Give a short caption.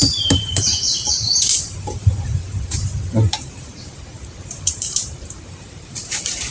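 Bolo knife cutting and scraping thin green plant stalks held against a coconut trunk.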